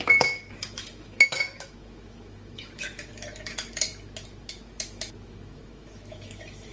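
Ice cubes dropping from a plastic tray into a glass tumbler: two sharp, ringing clinks about a second apart. They are followed by a run of lighter clinks of ice against the glass.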